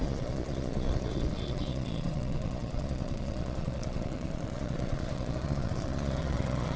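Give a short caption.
Yamaha R15M's 155 cc single-cylinder engine running steadily on the move.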